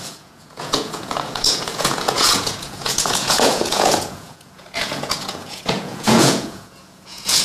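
A 2023 WWE Donruss Elite trading-card box and pack being opened by hand: the wrapper crinkles and tears in irregular bursts, with a couple of sharp snaps.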